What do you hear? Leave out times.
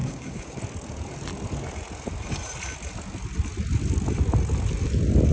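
Riding noise from a moving bicycle.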